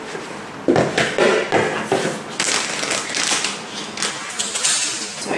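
Clear plastic bag of powdered cake mix crinkling and rustling as it is handled and opened, with a few sharp taps and knocks starting about half a second in.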